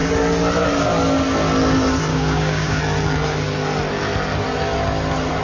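Drag-racing car launching off the starting line at full throttle and running down the strip, its engine note jumping up sharply at the launch and then holding a fairly steady, loud note.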